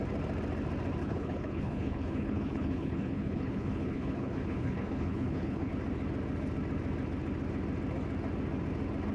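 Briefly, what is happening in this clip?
Supercar engine idling loud and steady, its exhaust note holding one even pitch.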